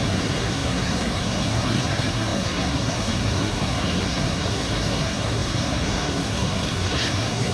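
Manavgat Waterfall's wide, low cascade rushing steadily over a rock ledge into the river pool: a continuous, even roar of falling water.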